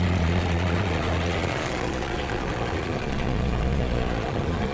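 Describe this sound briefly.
Belanger Saber SL1 automatic car wash spraying a heavy mist of water over the car, a steady hiss heard from inside the car, over a low steady hum.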